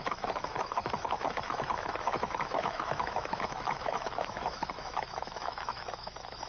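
A horse's hooves clip-clopping on cobblestones as a one-horse carriage pulls away. The quick hoofbeats fade out over the last couple of seconds.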